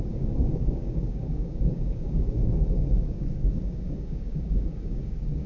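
Thunder rumbling low and steady, a stormy-night ambience with no single sharp crack.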